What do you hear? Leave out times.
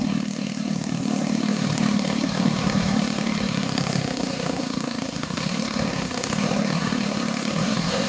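Saito FA-72 four-stroke model-airplane glow engine running with its propeller, first at low speed.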